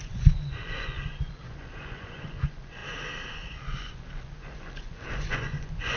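A climber's breathing, close up: a string of in and out breaths, each lasting about half a second to a second. Two dull knocks, the louder about half a second in and the other about two and a half seconds in.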